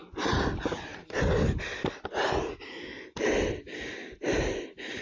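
A person breathing hard, close to the microphone, from exertion. About five breaths, each a louder breath followed by a softer one, roughly one breath a second.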